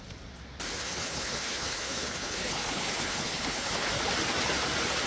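Steady rush of a fast mountain stream or waterfall. It cuts in abruptly about half a second in and gets louder a couple of seconds later.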